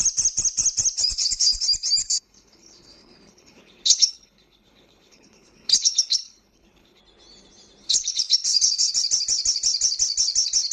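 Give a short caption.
Olive-backed sunbird (sogon) singing loudly.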